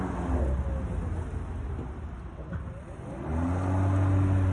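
Erbauer ELM18-Li 36V cordless lawnmower's electric motor and blade running, then winding down in pitch over a couple of seconds and spinning back up to full speed about three and a half seconds in.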